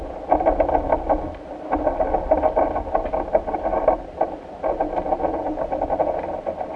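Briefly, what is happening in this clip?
Underwater recording from a dive camera: a steady low hum with a band of mid-pitched noise.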